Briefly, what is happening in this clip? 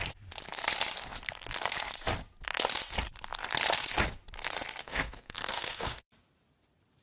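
Clear blue slime full of air bubbles being stretched.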